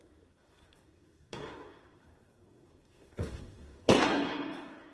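Sharp smacks of a pitched baseball popping into a catcher's leather mitt, echoing in a large gym; the loudest comes about four seconds in with a long ringing decay, after two fainter knocks.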